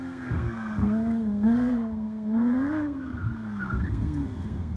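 Porsche 911 GT3 flat-six engine with an IPE exhaust, held at high revs while driving hard through a turn, its pitch swinging up and down with the throttle. Near the end the note fades into a low rumble as the car settles.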